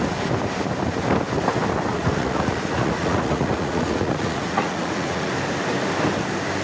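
Steady loud machinery din of a hot steel forging shop: a dense rumbling wash of noise with a low hum, broken by a few sharp knocks.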